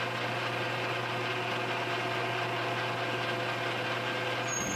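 Metal lathe running steadily as a parting tool cuts a small steel screw off the bar stock: a steady motor hum with a light cutting hiss. The sound changes briefly near the end, with a short high tone.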